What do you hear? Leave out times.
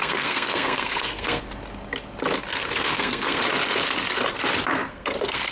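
Plastic bag of ice cubes crinkling and rustling as a hand takes cubes out and drops them into a mug of iced Milo, with a few sharp knocks among the crinkling.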